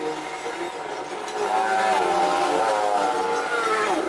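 A motor vehicle passing by, its engine note swelling louder and then dropping in pitch as it goes past near the end.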